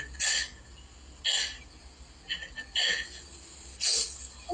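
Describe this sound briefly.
A woman crying on a recorded jail phone call.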